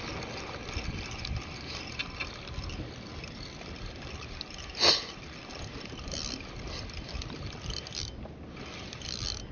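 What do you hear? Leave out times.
Spinning fishing reel being cranked to wind in line, its gears whirring and ticking, over a steady rumble of wind on the microphone.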